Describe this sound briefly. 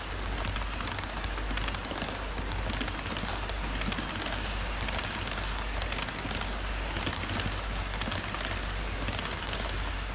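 HO scale model trains running on plastic viaduct track: a steady rattling of small metal wheels over rails and rail joints.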